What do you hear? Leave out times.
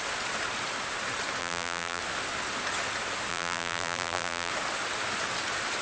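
Heavy rain falling steadily on a surface, an even rushing patter.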